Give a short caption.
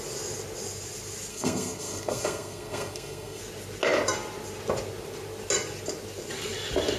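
Scattered clinks and knocks like dishes and cutlery being handled, about eight in all.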